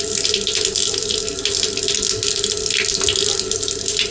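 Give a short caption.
Bathroom tap running into a sink: a short gush first.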